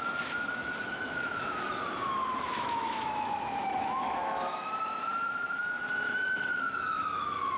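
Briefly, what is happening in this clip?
Fire engine siren on a 2007 Spartan Gladiator / Smeal pumper responding code 3, switching back and forth between a slow rising-and-falling wail and a rapid yelp.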